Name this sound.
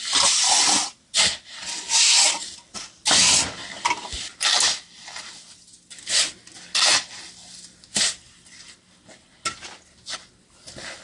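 trowel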